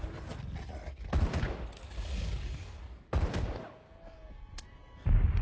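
Revolver shots fired one at a time, a second or two apart, in a film battle soundtrack, with a deep boom near the end.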